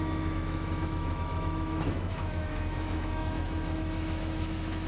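Concrete boom pump truck running steadily: a deep engine drone with several steady whining tones above it, and a faint knock about one and a half seconds in.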